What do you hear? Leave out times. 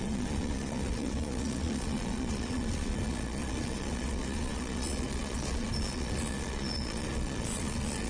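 Brand-new BEML three-phase AC MEMU electric train, two sets coupled, rolling past on departure: a steady rumble of wheels on rail with a steady low hum and a few sharp clicks.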